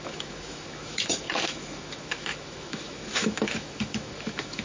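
Light clicks and taps of small plastic parts as a front-panel push-button switch is pried off its circuit board and its keycap set down. The clicks come in a quick cluster about a second in and another a little past three seconds.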